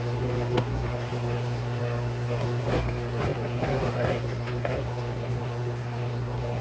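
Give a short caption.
Aquarium water trickling and bubbling, with faint scattered ticks over a steady low hum.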